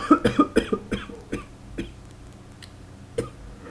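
A man coughing into his hand: a fit of quick coughs in the first second and a half, then two single coughs later.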